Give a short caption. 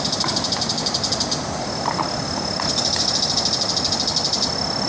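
Insects calling in high, rapidly pulsing trills that start and stop several times.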